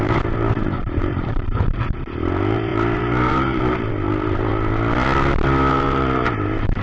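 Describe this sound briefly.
Trail motorcycle engine running.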